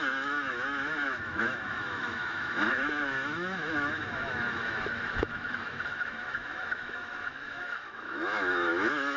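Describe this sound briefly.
1989 Honda CR250's single-cylinder two-stroke engine being ridden hard on a motocross track. Its pitch rises and falls over and over as the rider accelerates, shifts and backs off.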